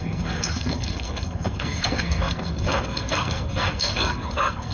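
A dog moving about close by, with scattered light taps and clicks.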